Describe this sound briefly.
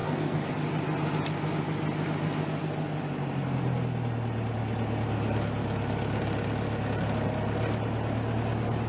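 Massey Ferguson tractor engine running steadily as the tractor drives in first gear high range.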